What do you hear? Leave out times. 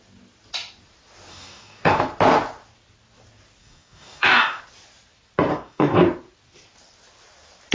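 Groceries being set down one at a time on a tabletop: a glass bottle, a plastic tub and tins landing with short knocks, about a dozen in all at uneven intervals.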